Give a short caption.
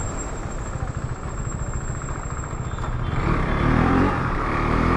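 KTM RC 390's single-cylinder engine running on the move, with steady wind and road rush.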